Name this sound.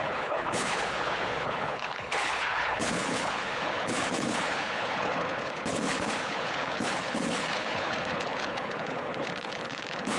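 fireworks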